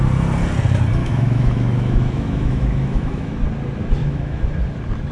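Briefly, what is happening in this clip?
A motor vehicle's engine passing.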